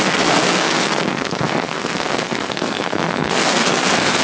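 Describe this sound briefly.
Wind and road noise inside a moving car.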